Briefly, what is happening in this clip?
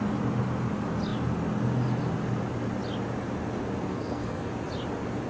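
Outdoor background: a steady low hum under an even hiss.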